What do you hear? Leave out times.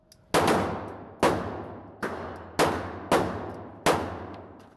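Glock 19 9mm pistol firing steel-cased ammunition, about twenty shots at an uneven pace, some in quick pairs, with each sharp report ringing out in the echo of an indoor range.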